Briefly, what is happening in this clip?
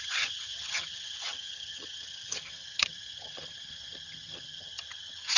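Close-up eating: irregular crunching bites and chewing of spicy squid-tendon salad with fresh raw vegetables.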